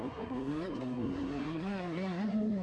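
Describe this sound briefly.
Yamaha YZ 144 two-stroke motocross engine on track.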